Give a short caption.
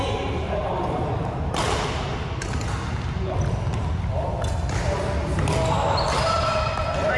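Badminton rally.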